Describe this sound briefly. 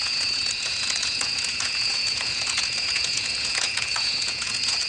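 Wood campfire crackling, with frequent sharp pops scattered irregularly throughout, over a steady high-pitched background tone.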